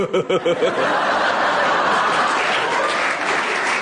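A short burst of laughter, then an audience applauding steadily from about a second in.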